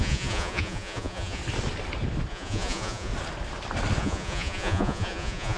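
Wind buffeting the microphone of a bike-mounted camera while riding, a steady low rumble that swells and dips, over the Panaracer Gravel King SK gravel tyres rolling through wet mud with scattered short splashes and knocks.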